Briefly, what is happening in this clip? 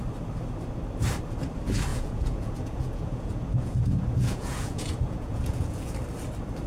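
Fabric being handled on a table: short rustles and brushing as hands smooth and fold printed adire cloth.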